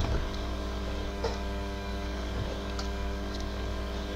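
A few faint, sparse clicks of a glossy card cube model being handled and its tabs folded, over a steady electrical hum.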